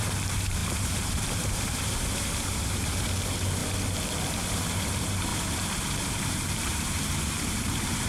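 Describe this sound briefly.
Steady outdoor background noise with a constant low rumble and an even hiss, and no distinct events.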